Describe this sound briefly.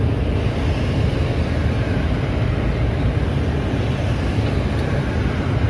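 Steady low rumble of city traffic and street noise, without a clear single event.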